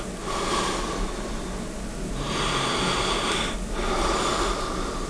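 A person breathing slowly through the nose, close to the microphone: about two full in-and-out breaths.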